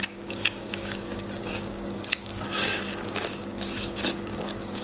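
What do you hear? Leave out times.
Close-miked eating: wet biting and chewing of sauce-soaked food.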